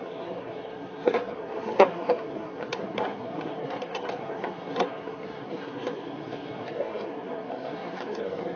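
Steady factory-floor hum with a scattering of sharp metallic clicks and knocks as parts are handled at an assembly station, the loudest a little over one and a half seconds in.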